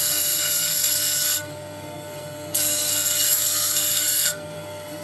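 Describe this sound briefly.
Jasper cabochon on a dop stick pressed against a spinning lapidary wheel in repeated strokes.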